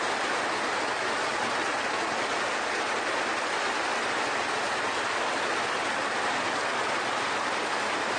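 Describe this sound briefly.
Fast-flowing floodwater rushing and churning across a road, a steady loud wash of water noise.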